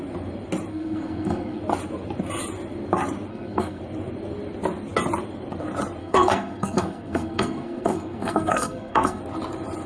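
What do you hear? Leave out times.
Metal spoon stirring thick ground lentil batter in a steel bowl, scraping and clinking against the bowl at an irregular pace.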